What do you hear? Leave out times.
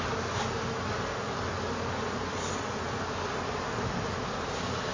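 A swarm of honey bees buzzing steadily around an open hive as they are hived onto frames. This is the hum of a newly hived swarm starting to move in.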